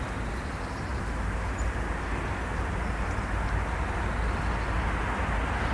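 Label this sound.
ambient noise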